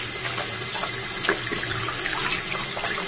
Ascolto il tuo cuore, città. I listen to your heart, city. Chapter XIII - Postal office and shopping in the time of COVID19 Soundwalk
Wednesday March 18 2020. Walking to Postal Office and shopping, San Salvario district, Turin, eight day of emergency disposition due to the epidemic of COVID19.
Start at 10:45 a.m. end at 11:20 a.m. duration of recording 35'03''
The entire path is associated with a synchronized GPS track recorded in the (kml, gpx, kmz) files downloadable here:
18 March 2020, 10:45